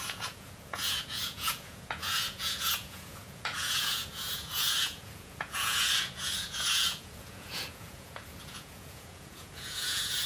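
Chalk drawing lines on a chalkboard: a run of faint scraping strokes, mostly short, with a longer stroke near the end, and a few sharp taps as the chalk meets the board.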